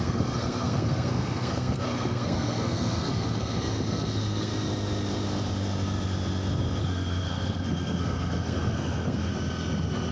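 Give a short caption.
A motorcycle running at road speed, heard from the rider's seat. Steady wind rushes over the microphone, with the engine's hum underneath.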